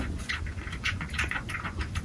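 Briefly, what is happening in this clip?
Kitten suckling milk from a nursing bottle: faint, rapid, irregular wet clicks and smacks of its mouth working the teat as it drinks fast.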